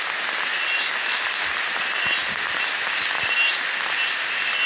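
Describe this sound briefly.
Dense chorus of calling animals, frogs among them: a steady high hiss with short chirps repeating throughout, and a few faint ticks.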